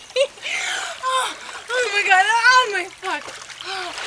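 Water splashing as people wade and play in shallow water, with wordless laughing and squealing voices over it, loudest in a high wavering squeal about two seconds in.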